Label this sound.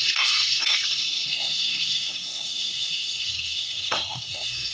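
frying food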